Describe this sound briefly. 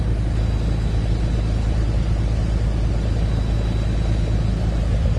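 Boat engine running steadily under way, a continuous low rumble mixed with wind and water noise, with a faint steady high whine over it.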